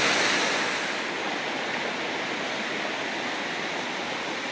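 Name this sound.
waterfall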